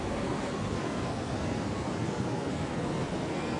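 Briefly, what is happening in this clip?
Sea surf washing onto a rocky shore, a steady rush of noise without a break.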